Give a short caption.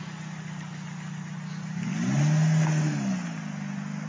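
Car engine running steadily.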